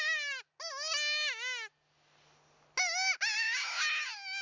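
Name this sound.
predator call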